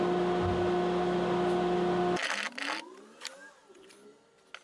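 A steady machine hum that cuts off abruptly about two and a half seconds in, followed by a few faint knocks and taps of wooden blocks being handled.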